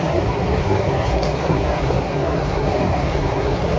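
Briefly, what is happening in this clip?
SEPTA Broad Street Line express subway train running through the tunnel, heard from inside the front car: a steady low rumble of wheels and motors.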